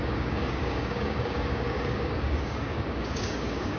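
A colour pencil rubbing on worksheet paper over a steady background hiss, with a brief scratchy stroke about three and a half seconds in.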